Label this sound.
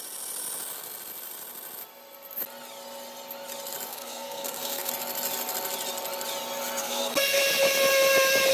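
power tool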